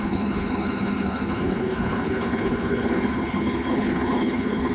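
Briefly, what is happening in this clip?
Ankarsrum Assistent stand mixer's motor running steadily at speed, driving the balloon whisks through liquid in the plastic bowl.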